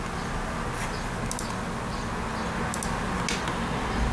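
Sharp clicks at a computer: two quick pairs, then a single louder click, over a low steady hum.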